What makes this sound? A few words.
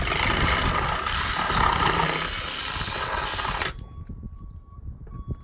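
drill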